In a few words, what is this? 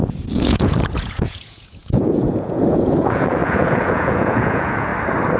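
ocean waves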